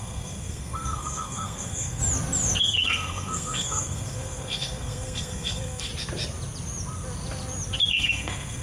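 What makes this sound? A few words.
zebra dove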